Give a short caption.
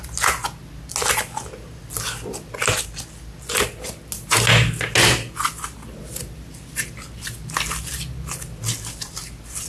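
Thick, sticky slime being kneaded, squeezed and stretched by hand, making a string of irregular short clicks and crackles.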